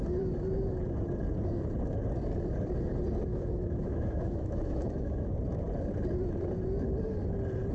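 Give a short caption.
Electric motor of a Honda CRF150R converted to electric drive, whining with a pitch that rises and falls with throttle and speed, over a heavy rumble from riding the dirt trail.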